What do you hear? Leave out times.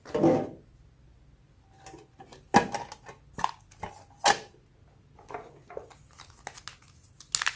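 Thin clear plastic bag crinkling, crackling irregularly as soft putty is squeezed out of it and pulled apart.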